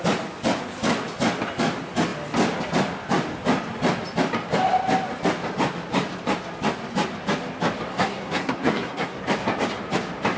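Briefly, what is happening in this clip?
GWR steam tank locomotive working a passenger train past.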